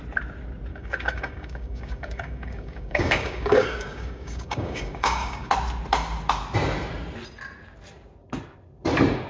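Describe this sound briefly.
Workshop tool work: light clicks and knocks of parts being handled.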